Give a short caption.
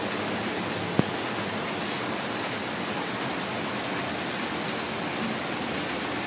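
Steady rain falling, with scattered sharper ticks of single drops landing close by.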